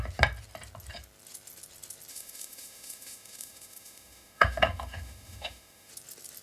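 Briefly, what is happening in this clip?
Soft scratchy brushing of a paintbrush over a gilded glass bottle, sweeping off the excess gilding flakes.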